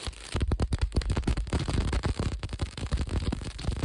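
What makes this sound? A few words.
firework fountain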